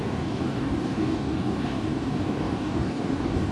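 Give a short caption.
Steady low rumble of background noise, even and unchanging, with no distinct events.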